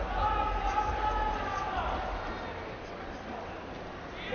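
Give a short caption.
A distant voice in a large sports hall.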